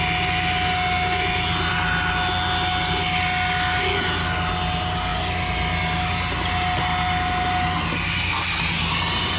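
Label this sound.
handheld vacuum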